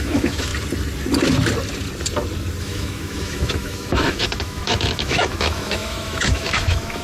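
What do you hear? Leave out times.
Scattered knocks and clatter on a fiberglass bass boat, over a steady low rumble.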